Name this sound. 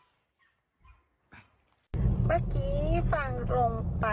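footsteps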